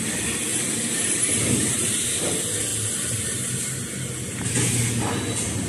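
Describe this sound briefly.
Toilet paper and kitchen towel rewinding machine spinning up with a high whine that rises in pitch, holds steady.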